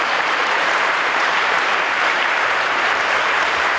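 Audience applauding: steady, loud clapping from a large crowd.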